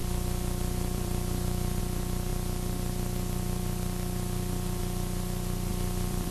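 Steady hiss with a low, even electrical hum and no other event: the background noise of a copy dubbed several generations down on VHS tape.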